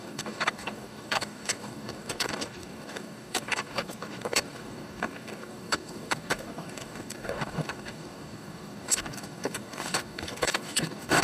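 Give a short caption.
Irregular light clicks, taps and small metallic rattles of hands handling parts and wiring inside a vintage Universal gas range.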